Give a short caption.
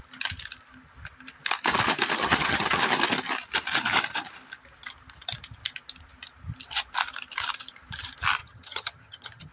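Plastic candy and snack wrappers crinkling and crackling as they are handled and opened.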